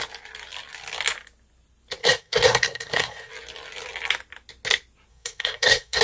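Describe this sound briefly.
Toy plastic gumball machine dispensing gumballs over and over: coins dropping in, and gumballs rattling down the plastic spiral chute and clattering into a plastic tray.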